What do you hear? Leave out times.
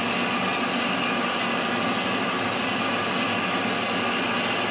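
CNC milling machine cutting a pocket in cast iron with an end mill: steady machining noise.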